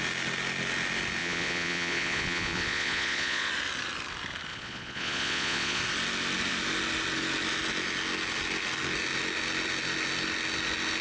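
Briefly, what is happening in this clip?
Corded Porter-Cable reciprocating saw with a Diablo 12-inch carbide pruning blade cutting through roots of a decaying tree stump at the dirt line: the motor runs in long stretches with a high whine that dips and recovers as the blade binds.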